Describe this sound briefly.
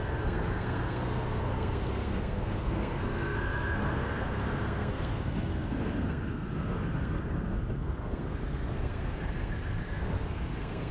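Sodikart racing kart's engine running hard at speed, recorded onboard.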